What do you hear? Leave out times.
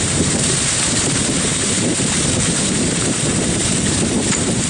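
Wind buffeting the microphone outdoors: a steady rushing hiss with a gusty, uneven low rumble.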